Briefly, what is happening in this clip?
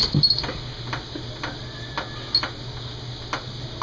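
Plastic teething ring knocked about by a playing kitten: irregular sharp clicks and taps.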